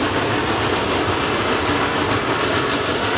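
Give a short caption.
Geared steam locomotive working hard under heavy smoke, pulling a train of passenger cars past, with a steady, even level.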